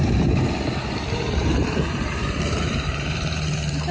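An engine running steadily with a low hum, with a few low knocks in the first second.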